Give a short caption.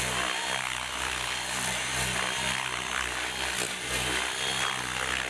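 Gaui X7 electric RC helicopter in flight at low head speed: the rotor blades and motor whine steadily, the pitch shifting as it manoeuvres.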